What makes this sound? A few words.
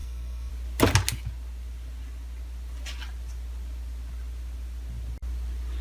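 power plug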